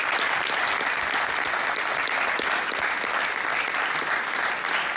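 Audience applauding, many hands clapping at a steady strength.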